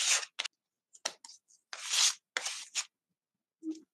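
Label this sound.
rubbing on paper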